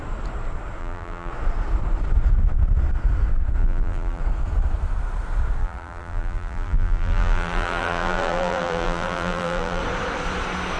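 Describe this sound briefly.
Boeing 737 jet engines on final approach.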